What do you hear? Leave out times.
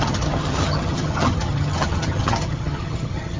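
Safari ride truck's engine running with a steady low rumble as it drives, with scattered rattles and knocks from the vehicle's body.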